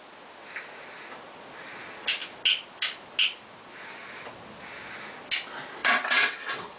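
Tobacco pipe being lit with a lighter: four quick puffing draws on the pipe stem about two to three and a half seconds in. Near the end comes a breathy exhale of smoke.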